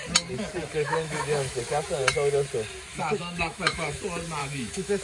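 Food sizzling in a pot as it is stirred, with a spoon knocking against the pot a few times. Voices talk in the background.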